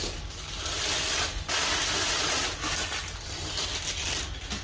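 Rustling and crinkling of packaging being handled, in a few short bursts, the longest about two seconds in.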